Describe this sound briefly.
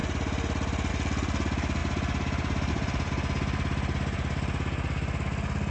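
Gas engine of a Woodland Mills HM126 portable bandsaw sawmill running steadily.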